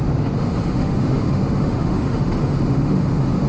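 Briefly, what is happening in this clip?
Car being driven, heard from inside the cabin: a steady low rumble of engine and tyres on the road.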